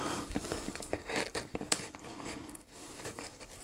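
Scissors cutting and scraping at a cardboard box, with rustling and small clicks and one sharp click about two seconds in.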